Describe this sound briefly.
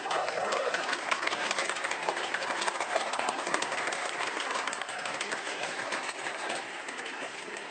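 Large-scale model goods train of vans and open wagons running past close by, its wheels giving a dense rapid clicking and rattle on the track.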